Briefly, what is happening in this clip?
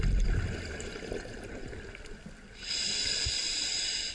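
Scuba diver breathing through a regulator underwater: a short hissing inhale.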